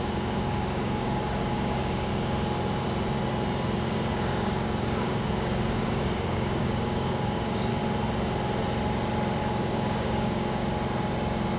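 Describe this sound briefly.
Siemens C651 MRT train coming to a stop at a platform, heard inside the car: a steady electrical hum with several level tones.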